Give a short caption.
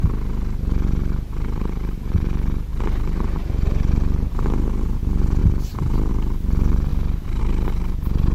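A cat purring steadily, the low purr rising and falling in a regular rhythm.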